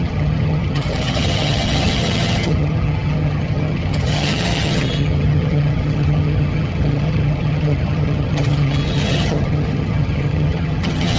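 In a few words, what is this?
sewing machine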